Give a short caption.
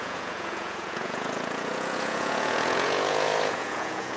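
Motorcycle engines running as they ride past.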